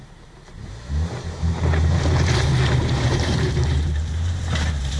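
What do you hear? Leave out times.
Ford EcoSport 4WD's engine revving hard as it drives off over loose river gravel, with stones crunching and popping under the tyres.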